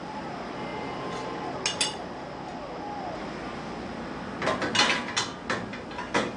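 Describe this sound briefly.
Steel plates clanking against each other and the dishwasher's wire rack as they are set into the lower rack, with a metallic ring after each knock.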